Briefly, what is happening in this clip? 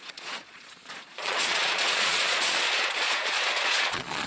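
Camp gear being handled and packed.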